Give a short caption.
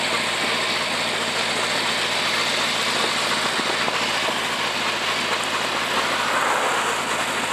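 Motorcycle engine running steadily at road speed, with wind rushing over the bike and microphone.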